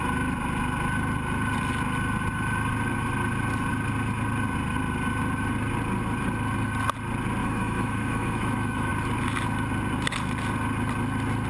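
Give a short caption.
Mini swamp buggy's engine running at a steady, unchanging pitch while its tires churn through shallow swamp water.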